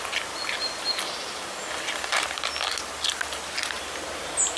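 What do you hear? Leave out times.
A cat crunching dry kibble, in short bursts of sharp crunches with pauses between them.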